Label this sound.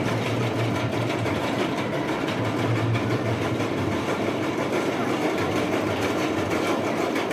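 roller coaster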